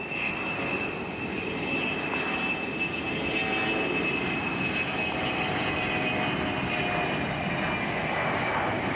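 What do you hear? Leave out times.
Boeing 717's two Rolls-Royce BR715 turbofans running with a steady high whine.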